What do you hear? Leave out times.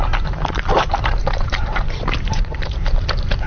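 Close-miked eating of wide flat noodles in sauce.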